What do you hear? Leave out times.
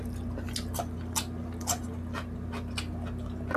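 Close-miked chewing and lip-smacking of two people eating barbecued chicken and rice with their hands, with many short wet clicks of the mouth throughout. A steady low hum runs underneath.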